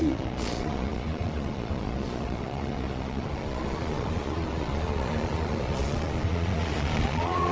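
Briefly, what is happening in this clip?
Fire engine pulling out and driving off, its diesel engine rumbling.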